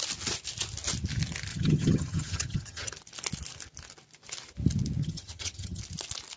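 Thin plastic bag crinkling as it is twisted and knotted shut around a portion of tomato paste, with a couple of dull low bumps from the handling.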